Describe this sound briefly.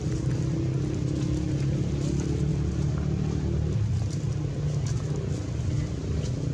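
A steady, low motor hum, like an engine running at idle, with a few faint clicks over it.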